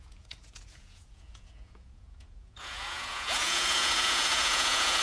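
Power drill with a nail-sized bit boring a hole into a rubber car tire. After a few faint handling clicks, the drill starts about two and a half seconds in, rising in pitch as it spins up, then gets louder about a second later and runs steadily.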